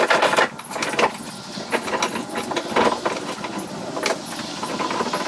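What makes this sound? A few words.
handling clatter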